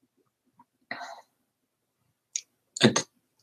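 A single short, soft cough from a man about half a second in, in a quiet room; speech starts again near the end.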